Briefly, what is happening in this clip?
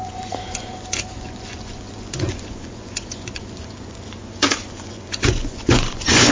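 Power drill run in short bursts, about six in three pairs, backing out the bolts that hold the top cover of an Emotator 1200 antenna rotator. Small clicks and knocks of metal parts being handled come between the bursts.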